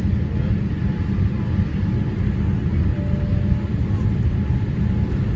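Steady low rumble of jet engine and airflow noise heard inside the cabin of a Boeing 787-8 descending on approach with its flaps extended.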